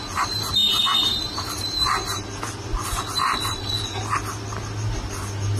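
Pen writing on notebook paper: faint, short scratching strokes as a word is written by hand.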